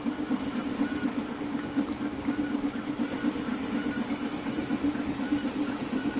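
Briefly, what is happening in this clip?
High-speed enclosed 3D printer running a vase-mode print at 375 mm/s with 50k acceleration: the motion system and print head run as a steady, loud mechanical drone with a strong low hum and a fast flutter.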